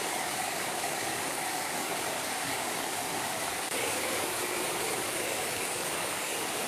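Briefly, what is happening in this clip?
Horizontal band sawmill running, its blade sawing lengthwise through a large log with a steady noise that changes abruptly a few times.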